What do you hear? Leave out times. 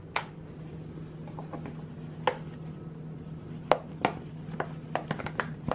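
Paper flour bag crinkling and crackling as it is tipped and handled, flour pouring from it into a glass bowl.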